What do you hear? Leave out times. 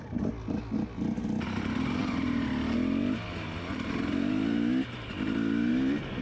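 Enduro dirt bike engine revving in repeated bursts, its pitch climbing and falling back several times.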